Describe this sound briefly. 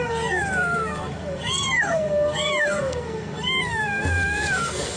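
Five-day-old newborn kittens mewing, several thin, high cries overlapping, each falling or arching in pitch.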